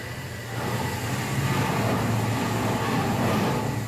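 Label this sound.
rumble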